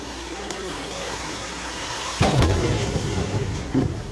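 Fireworks shells bursting: a loud boom with a rolling tail about halfway through, then a second, shorter boom near the end.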